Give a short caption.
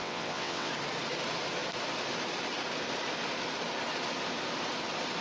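Steady rushing hiss of ambient noise with no distinct events.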